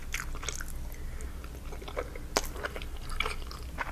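Close-miked chewing of a soft boiled dumpling: quiet wet mouth clicks and smacks, scattered and irregular, with one sharper click about two and a half seconds in.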